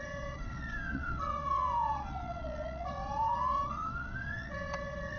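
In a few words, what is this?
siren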